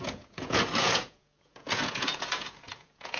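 PlayStation 3 'fat' plastic top cover and casing clacking and rattling as it is pried at and handled, in irregular bursts of sharp clicks with short gaps between them.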